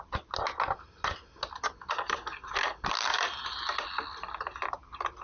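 Yellow hard-plastic toy school bus being handled and turned over in the hands: irregular clicks, taps and light rattles of plastic. About three seconds in there is a louder, longer scraping rustle.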